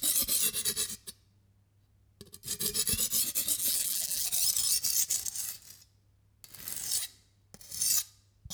Sound effects > Objects / House appliances
Subject : Sharpening a knife with a old laguiole sharpening stone (somewhat "knife blade" shaped itself.) Date YMD : 2025 July 20 Location : In a kitchen. Sennheiser MKE600 P48, no filter. Weather : Processing : Trimmed in Audacity. Notes : Recorded for Dare2025-09 Metal Friction series of dares.